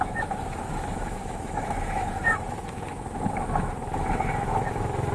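Mountain bikes rolling on a paved road, heard through an action camera: steady road and wind noise with a few light clicks. Near the end a motorcycle engine grows louder as it approaches.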